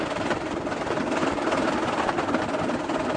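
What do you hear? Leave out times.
Miniature steam locomotive and its train running, heard from on board, with wheels clicking over the rail joints and the engine working steadily.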